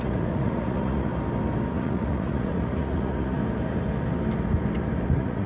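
Steady low rumbling background noise with a faint steady hum, broken by two light knocks a little after four and a half seconds in.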